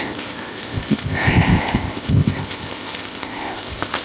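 Near-quiet outdoor air with faint, scattered soft taps of water dripping from the trees.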